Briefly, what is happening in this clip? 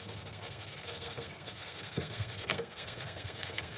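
Hand sanding of body filler on a car's steel rear quarter panel with 240-grit paper on a sanding block: a steady rasping of quick back-and-forth strokes with a few short pauses. It is the smoothing stage that takes out the coarser 180-grit scratches before primer.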